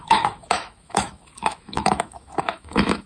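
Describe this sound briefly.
Chalk being bitten and chewed.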